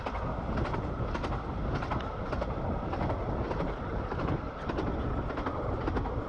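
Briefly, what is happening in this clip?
A 15-inch-gauge narrow-gauge train running along the line, a steady rumble with the rhythmic clatter of wheels over the rail joints.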